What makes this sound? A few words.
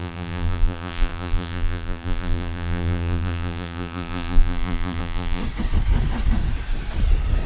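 steam train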